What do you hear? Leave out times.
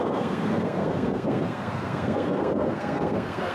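Busy street ambience: road traffic and passing vehicles with a horn toot, under the chatter of people's voices.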